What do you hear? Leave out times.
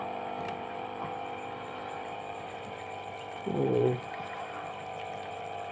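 Aquarium air pump running with a steady hum of several tones, pushing air through a sponge filter so that water bubbles and splashes faintly.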